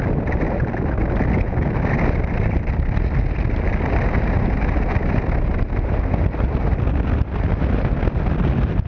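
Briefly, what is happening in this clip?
Strong wind buffeting the microphone: a loud, steady low rumble.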